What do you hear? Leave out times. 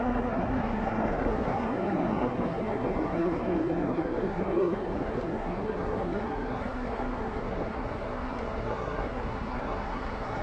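Electric subway train pulling out of the station.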